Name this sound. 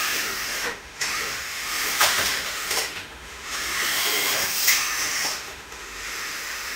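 robot motor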